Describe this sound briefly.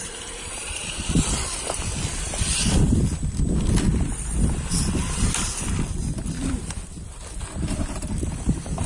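Axial Capra radio-controlled rock crawler clambering over granite.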